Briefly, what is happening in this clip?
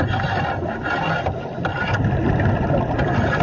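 Underwater scraping: a hand scraper grinding and knocking against metal bars as it strips off marine growth, with many sharp knocks through a dense, continuous rumble, over the bubbling of a scuba diver's exhaled breath.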